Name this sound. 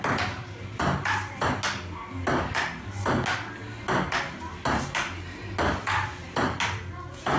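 ping-pong ball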